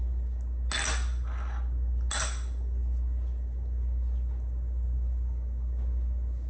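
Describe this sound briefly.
Kitchenware clinking: a small glass bowl and a wooden spoon knocking against a saucepan and the countertop.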